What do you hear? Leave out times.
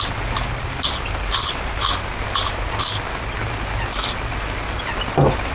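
A hand spice grinder being twisted, giving runs of quick crunchy clicks, with a few sharp knocks as grinders and jars are set down on a wooden table.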